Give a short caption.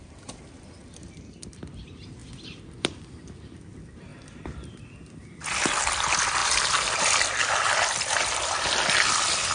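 Water from a garden hose splashing into a metal bowl of potatoes as they are rinsed.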